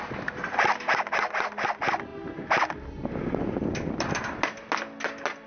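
Airsoft guns firing single shots: sharp cracks, scattered and irregular at first, then coming about three a second near the end.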